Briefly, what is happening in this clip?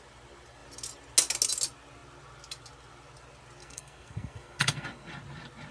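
Hot Wheels diecast metal toy cars clinking and clattering against one another as they are handled, set down and picked up from a pile. The clinks come in three short bursts.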